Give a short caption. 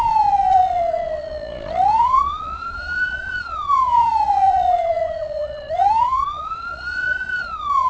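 Ambulance siren wailing.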